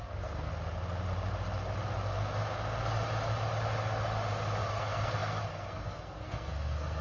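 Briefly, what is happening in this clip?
Heavy diesel engine of working machinery running.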